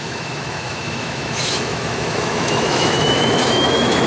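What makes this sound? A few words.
train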